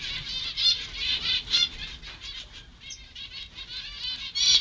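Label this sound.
zebra finch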